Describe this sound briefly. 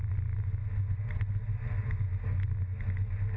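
An engine running at a steady speed, a low unbroken drone with rushing noise over it.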